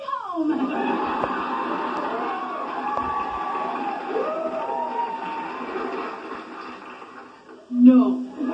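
Sitcom dialogue from a television's speakers, heard across a small room: characters' voices that dip briefly, then start again loudly about seven and a half seconds in.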